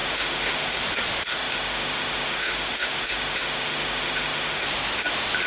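Grooming scissors snipping through a Shih Tzu's long coat: about a dozen quick, crisp snips in three short runs, a few per second.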